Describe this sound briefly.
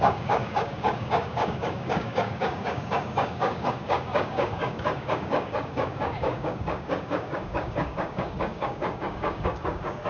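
Steam locomotive hauling a train of coaches away, its exhaust chuffing in a steady beat with hiss. The beat quickens as the train gets under way and fades as it draws off.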